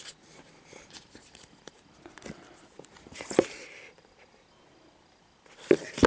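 Paperback manga being handled on a shelf: fingers tapping and rubbing along the book spines, a scraping slide about three seconds in as a book is tipped out, and a few louder knocks near the end.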